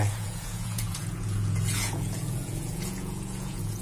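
Chicken and potato pieces frying in masala in a kadai, being stirred: a faint sizzle and light scrapes over a steady low hum.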